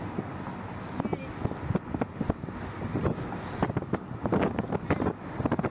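Steady road noise of a moving car, heard from inside the cabin, with many short irregular knocks and rustles on the phone's microphone.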